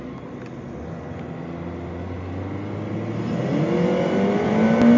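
Jet airliner engines spooling up on the takeoff roll: a rising whine over a steady rush that grows louder throughout. There is a single sharp click about five seconds in.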